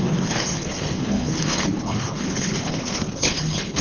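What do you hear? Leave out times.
Thin plastic crinkling and rustling as disposable plastic gloves handle small plastic bags of metal jump rings.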